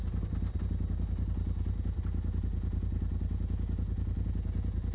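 Polaris RZR side-by-side's engine idling steadily while the machine sits stopped, heard from the driver's seat.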